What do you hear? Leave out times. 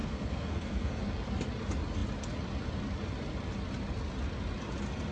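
Steady cockpit roar of airflow and engines inside a Boeing 737-800 on short final approach.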